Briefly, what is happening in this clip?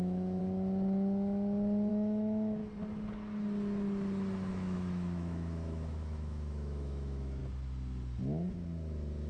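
1989 BMW E30 320i's M20B20 two-litre straight-six running through a Scorpion half-system exhaust, heard from the rear bumper on the move.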